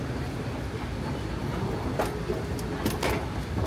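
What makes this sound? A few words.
crowd ambience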